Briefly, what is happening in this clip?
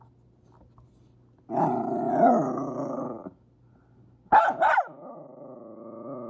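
Dog growling in bouts: a short growl.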